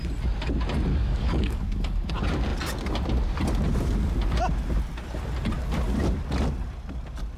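Ford Bronco Badlands crawling in low range over a log-strewn course: a steady low engine rumble with irregular knocks and clatter as it works over the wood.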